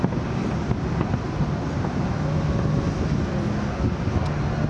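Distant fireworks shells bursting, heard as a few sharp pops over a steady wash of outdoor background noise.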